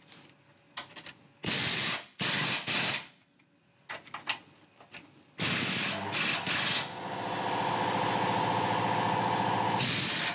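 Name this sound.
impact wrench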